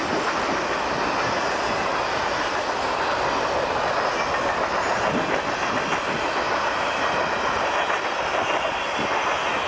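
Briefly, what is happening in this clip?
Empty covered grain hopper cars of a freight train rolling past at about 45 mph: a loud, steady rush of steel wheels running on the rails.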